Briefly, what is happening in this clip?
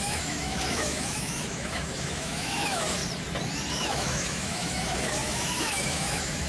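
Electric motors of wing-class slot cars whining as they lap the track.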